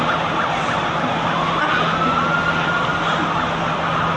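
Several emergency-vehicle sirens wailing at once, their pitches rising and falling across each other over a dense wash of city noise and a steady low hum. A single sharp knock about two seconds in.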